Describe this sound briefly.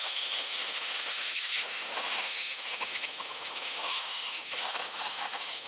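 Steam cleaner gun blasting dry steam over an engine bay.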